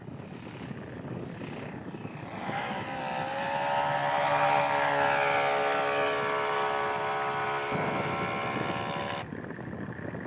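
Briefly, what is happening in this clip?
Engine and propeller of a large radio-controlled Piper Cub model aircraft running steadily in flight.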